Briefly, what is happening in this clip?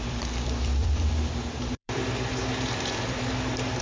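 Steady mechanical hum of fish-room equipment, like aquarium air pumps and filters, with a faint held tone.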